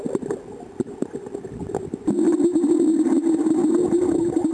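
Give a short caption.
Underwater noise picked up by a submerged camera.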